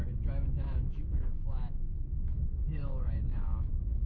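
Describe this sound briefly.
A person talking in short phrases over a loud, steady low rumble.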